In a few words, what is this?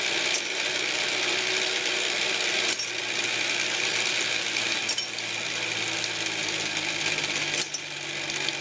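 model loom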